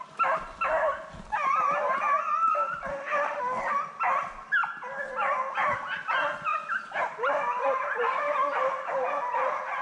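A pack of deer hounds in full cry: several dogs baying and yelping over one another without a break. It is the sound of dogs freshly released that have jumped a deer and are running its track.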